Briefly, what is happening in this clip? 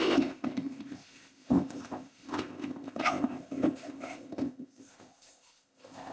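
Cardboard shipping box and foam packing being handled and opened: scattered knocks, bumps and scrapes of cardboard.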